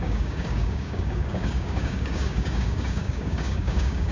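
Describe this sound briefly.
Freight train's open-top hopper cars rolling past: a steady low rumble with wheels clicking over the rail joints.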